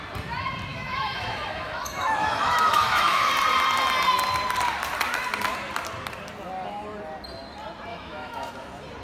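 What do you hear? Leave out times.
Girls' volleyball rally in a gymnasium: the ball struck with short thumps while players call out and spectators shout.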